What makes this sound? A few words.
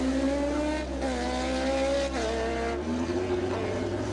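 race car engine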